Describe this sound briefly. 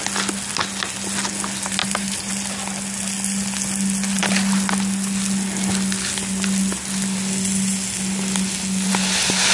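Steaks sizzling on a wire grill over campfire coals, a steady hiss with scattered crackling pops.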